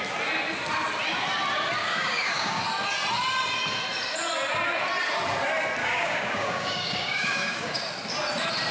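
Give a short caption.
Youth basketball game in a large gym: a basketball bouncing on the hardwood court under many overlapping voices of players and spectators calling out.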